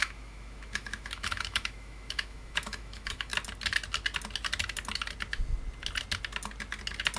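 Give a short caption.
Typing at about 65 words a minute on a Fnatic Streak65 low-profile keyboard with Fnatic Speed switches (rebranded Kailh Choc V2, dampened linear). It makes a dense, steady stream of short keystroke clicks with a few brief pauses.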